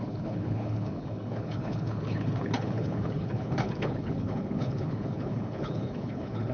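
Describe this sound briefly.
10¼-inch gauge steam locomotive and its carriages running along the line.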